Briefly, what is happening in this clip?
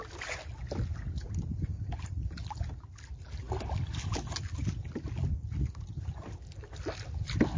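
Wind rumbling low on the microphone.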